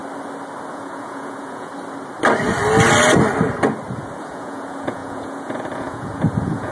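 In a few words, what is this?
starter motor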